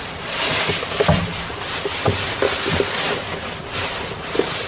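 Hay rustling as an armful is pushed into a wooden goat hay feeder and the goats pull at it, with a few short knocks.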